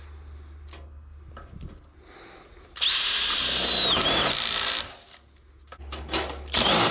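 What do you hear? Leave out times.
Makita cordless drill driving screws into a wooden frame.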